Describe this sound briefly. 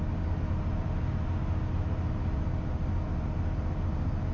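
Inside a Scania L94UB/Wright Solar single-deck bus cruising at steady speed: the rear-mounted diesel engine's even drone with road and tyre noise, holding steady with no gear changes.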